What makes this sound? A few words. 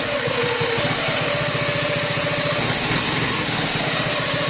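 motorcycle engine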